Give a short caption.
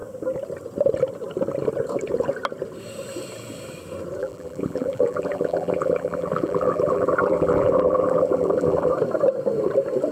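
A scuba diver breathing through a regulator, heard underwater: exhaled bubbles rumbling and gurgling in long swells.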